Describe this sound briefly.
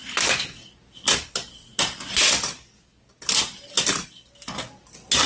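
Small plastic Lego robots pushed by hand, clacking and scraping against each other and the toy arena in short bursts of clatter, about six of them.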